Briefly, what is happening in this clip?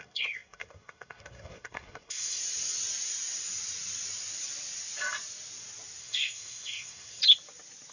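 Budgerigars chirping in many short, quick downward-sweeping calls, with scattered sharp clicks among them.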